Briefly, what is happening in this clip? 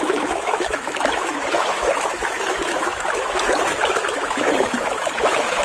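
River water rushing steadily around an angler wading in the current.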